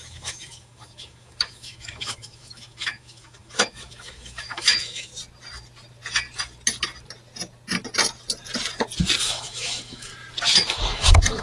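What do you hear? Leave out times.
Scattered metallic clicks, ticks and rubbing of a steel parking brake cable and its hardware being worked through brackets by hand.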